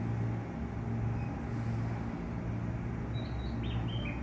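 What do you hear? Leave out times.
A JR 211 series electric train standing at the platform.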